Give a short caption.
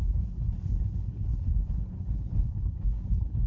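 Low road and engine rumble of a Mercedes-Benz GLE SUV driving, unbroken and jagged in level.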